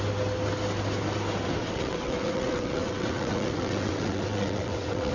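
Asphalt plant machinery running: a steady, even hiss over a low hum, with a faint steady tone that fades out near the end.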